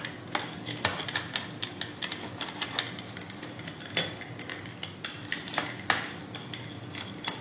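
Pizza wheel cutter rolling through a crisp-baked pizza crust on a cast iron pizza pan: a run of irregular crunchy clicks and scrapes as the crust cracks and the blade meets the pan.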